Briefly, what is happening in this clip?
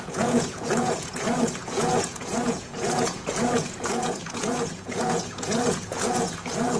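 Consul CWB09AB top-loading washing machine agitating an empty tub of soapy water.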